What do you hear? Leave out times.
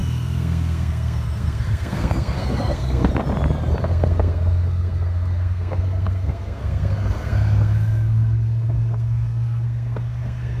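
Tracked armoured vehicles driving past, with a deep, steady engine drone.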